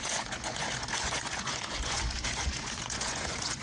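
Clear plastic packaging bag crinkling as it is handled and opened and the cable connectors inside are pulled out.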